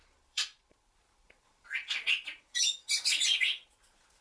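African grey parrot making quick runs of short, high chirps and squeaks in two bursts, about one and a half and two and a half seconds in, after a single sharp click about half a second in.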